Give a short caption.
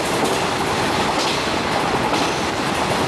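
A JR 415 series electric multiple unit running at speed, heard from inside the car: a steady running noise of wheels on track, with the clickety-clack of rail joints.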